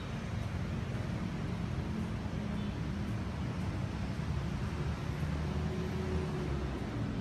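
Steady city road traffic noise: the rumble of passing cars and other motor vehicles.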